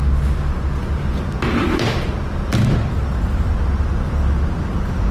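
A smartphone set down on a wooden tabletop: a brief handling scrape, then one sharp knock about two and a half seconds in.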